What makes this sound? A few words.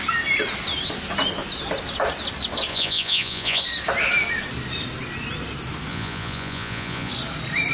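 rooster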